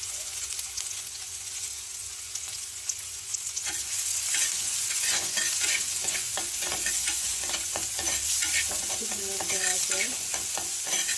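Chopped onion sizzling in hot oil in a terracotta clay pot. From about three and a half seconds in, a spatula stirs and scrapes against the pot in short, irregular strokes.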